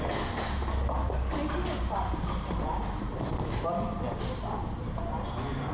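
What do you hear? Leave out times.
Indistinct chatter of people in a large, echoing hall, with frequent sharp clicks and knocks close by and a low hum that comes and goes.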